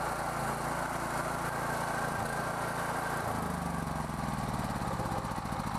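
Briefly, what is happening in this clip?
A Vanguard gasoline engine on a Porter-Cable 5500-watt portable generator runs steadily with no load just after a recoil start.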